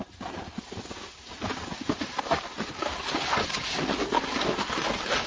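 Beagle puppy tugging and dragging a shopping bag over a tile floor: the bag rustles and crinkles and claws tap on the tiles in quick irregular clicks, getting louder toward the end.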